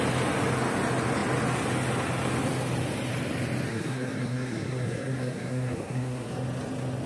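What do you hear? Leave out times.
A 50 HP tractor's engine runs steadily under load, driving a tractor-mounted mini combine harvester as it cuts and threshes paddy. A steady engine hum sits under the dense noise of the cutter and threshing mechanism.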